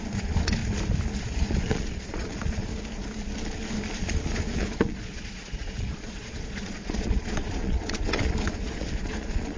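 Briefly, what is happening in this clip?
Mountain bike riding over a dirt trail covered in dry fallen leaves: the tyres crackle through the leaves, the bike gives off many small knocks and rattles over the bumps, and wind rumbles on the microphone throughout.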